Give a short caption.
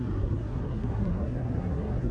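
Steady wind rush on the microphone with tyre and trail rumble from a mountain bike being ridden.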